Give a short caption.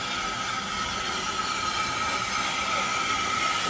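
Steam tank locomotive 30075, an 0-6-0T, rolling slowly in toward the platform, a rumbling running noise that grows gradually louder, with a steady high squeal over it.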